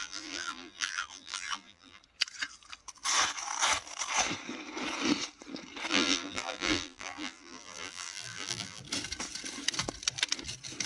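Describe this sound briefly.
Metal spoon scraping and scooping thick, fluffy freezer frost: a dense run of crisp crunches and scrapes.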